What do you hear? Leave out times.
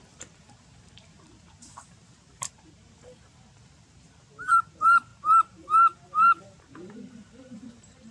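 Baby macaque calling: a quick run of five short, high, arched coos. Scattered light clicks and rustles come before the calls.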